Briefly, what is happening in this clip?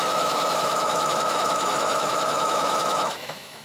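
Singer Heavy Duty 6800C sewing machine running at high speed as it stitches a programmed sequence of outline alphabet letters, a steady whirring hum.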